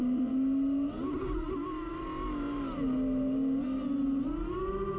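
DJI FPV drone's motors and propellers whining, the pitch swelling and easing several times as the throttle changes, highest about four to five seconds in.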